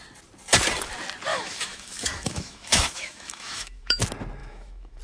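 Shovel blade struck hard into earth several times, each stroke a sharp thud. Near the end the sound drops to a steady low hum with a single sharp click.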